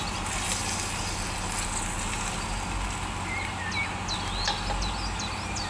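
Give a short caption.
A steady low hum, with small birds chirping in short calls here and there.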